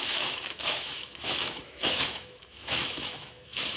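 A broom scrubbing along a wooden window frame in regular back-and-forth strokes, about seven in four seconds, working off old shoji paste.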